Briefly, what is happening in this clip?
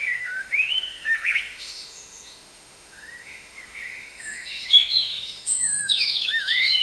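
Songbirds singing.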